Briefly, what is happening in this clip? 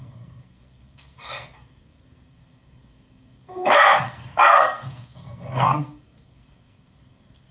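Jack Russell terrier barking.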